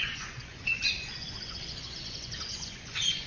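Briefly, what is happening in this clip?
Pet parrots chirping and whistling: many short, overlapping chirps and rising and falling whistles, over a steady low hum.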